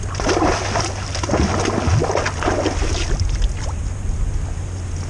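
Irregular splashing and small knocks of water and gear around a fishing kayak, a flurry lasting about three seconds and then settling.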